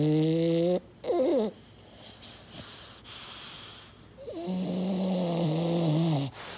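French Bulldog snoring in its sleep: two long, deep, honking snores, one at the start and one about four and a half seconds in, with a short falling sputter after the first and softer airy breaths between.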